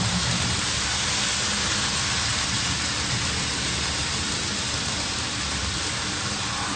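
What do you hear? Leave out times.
Märklin model trains running on metal M-Track, a steady rolling rush of small metal wheels on the rails with a low hum underneath.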